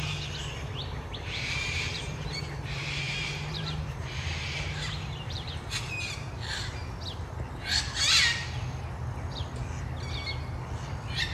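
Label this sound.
crow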